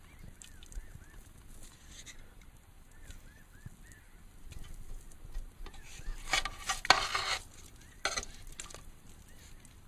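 A knife cutting and scraping through solidified grease in a metal pot, loudest in a long scrape about six and a half seconds in and a shorter one soon after. Birds call in the background in short runs of three or four chirps.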